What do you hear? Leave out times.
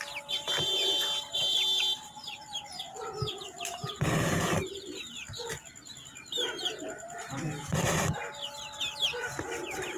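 Birds chirping and calling in the background, many short chirps throughout.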